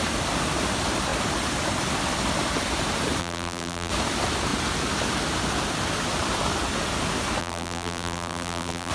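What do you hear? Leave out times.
Rocky mountain stream and small waterfall.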